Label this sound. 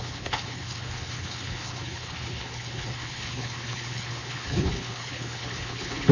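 frying pan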